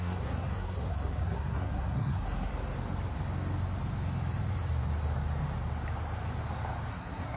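Insects chirping: a high, thin trill repeating about once a second, over a low steady rumble.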